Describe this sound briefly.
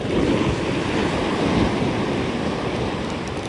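Sea waves surging and washing over the rock ledge, with wind on the microphone.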